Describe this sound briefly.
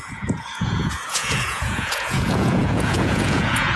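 Wind buffeting a phone's microphone outdoors: irregular gusts of rumble.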